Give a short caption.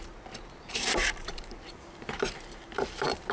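Chef's knife slicing a red onion on a bamboo cutting board.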